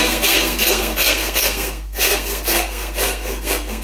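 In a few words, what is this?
hand saw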